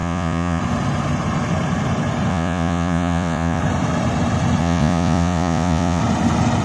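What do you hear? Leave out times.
KS 9300 combine harvester harvesting ripe rice, its diesel engine and threshing machinery running steadily and growing louder as it comes closer.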